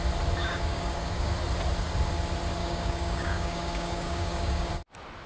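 A truck's engine runs at a steady speed with a low rumble as the truck moves slowly through flood water. About five seconds in, the sound cuts off abruptly and gives way to a quieter, steady hiss.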